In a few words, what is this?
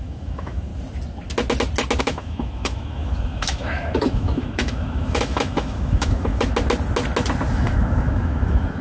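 fishing tackle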